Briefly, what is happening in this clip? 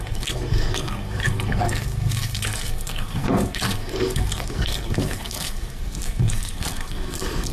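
Fingers mixing basmati rice into oily chicken curry gravy on a plate, close to the microphone: wet, sticky squelches and scattered clicks.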